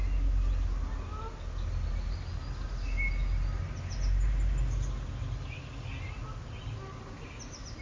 Canadian geese make a lot of noise near the Vas-t'y-frotte island, which is a very strange name. it means... huh, how to explain... in old french, something like : go there and rub you. That's not very clear. In fact, what is sure is that island represent a natural sanctuary, as it was a military domain until shortly. Birds especially go here in colony.